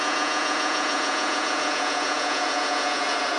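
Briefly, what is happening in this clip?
Simulated diesel engine sound from an RC model Liebherr mobile crane's sound module, played through a small speaker, running steadily as the model drives.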